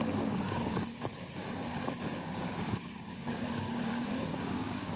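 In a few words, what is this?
bench grinder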